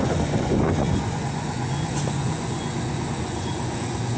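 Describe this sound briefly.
Parked fire engine's engine idling steadily, a low even hum.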